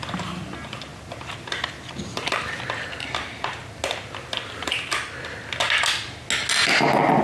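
Scattered plastic clicks and light knocks of a toy remote-control stunt bike being handled and turned over while its AA batteries are fitted, with a denser stretch of handling noise about six and a half seconds in.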